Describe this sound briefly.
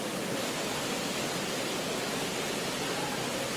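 Large waterfall pouring into its plunge pool: a steady, unbroken rush of falling water.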